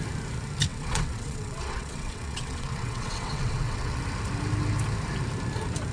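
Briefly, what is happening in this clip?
Semi-truck's diesel engine running at low speed, heard from inside the cab as the truck rolls slowly.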